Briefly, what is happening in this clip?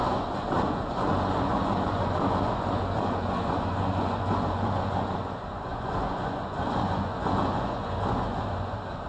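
Scania 142M's V8 diesel engine cold-started after nearly two weeks standing.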